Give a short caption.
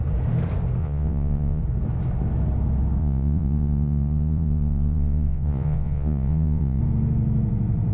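Heavy truck's Caterpillar C15 diesel engine running steadily under a heavy load, heard from inside the cab on the highway. The engine note dips and changes pitch a few times.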